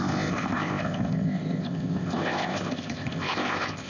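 Water splashing and sloshing as a person wades and works with hands under the surface, loudest in the first second and again from about halfway to near the end, over a steady low hum.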